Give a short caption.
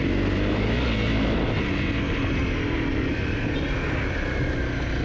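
Honda CRF250 dirt bike's single-cylinder four-stroke engine running under way, its revs rising and falling repeatedly.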